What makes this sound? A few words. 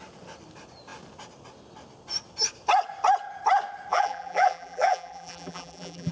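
dog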